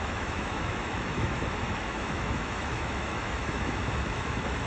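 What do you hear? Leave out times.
Steady low road and tyre rumble inside a moving car's cabin, driving over a snow-covered road.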